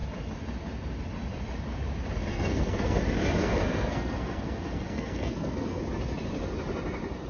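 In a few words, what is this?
freight train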